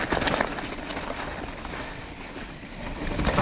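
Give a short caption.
Mountain bike rolling downhill over loose rocks and gravel, the tyres crunching and the bike rattling.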